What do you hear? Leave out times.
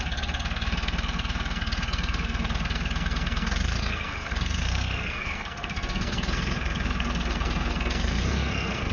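Nuffield tractor's diesel engine running just after a cold start in frost, mostly at idle.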